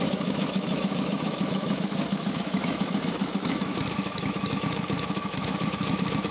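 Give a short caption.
Matchless G12 650 cc parallel-twin engine, freshly rebuilt and hot, idling.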